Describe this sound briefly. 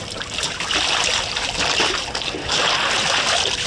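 African elephants drinking at a waterhole: water trickling and splashing as their trunks dip into the water and draw it up, with many small splashes scattered through a steady running-water hiss.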